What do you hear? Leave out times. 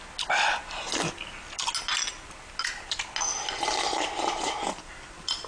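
Eating sounds: a metal spoon clicking against a ceramic bowl, with slurping and swallowing of soup as the bowl is tipped to the mouth.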